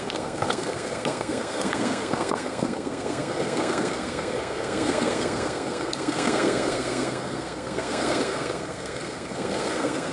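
Small waves lapping and splashing against a rocky lake shoreline, driven by an onshore wind, with a few sharp splashes in the first few seconds.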